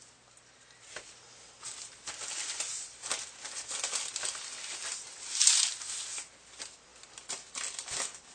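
A crumpled paper towel rustling and crinkling as it is handled and wiped over a tray and page, with small knocks and clicks from handling. It starts about two seconds in and is loudest in a brief rustle just before the six-second mark.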